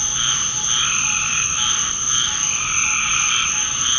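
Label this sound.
frogs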